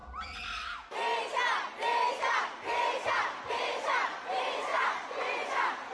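Large concert audience screaming and cheering, many voices together in repeated rising-and-falling shouts; a low rumble under it stops about a second in.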